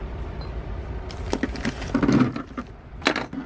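Handling noise as a package's contents (a stack of stickers and the mailer) are sorted by hand over a workbench: rustling with a few sharp clicks and knocks, about one and a half seconds in and again about three seconds in.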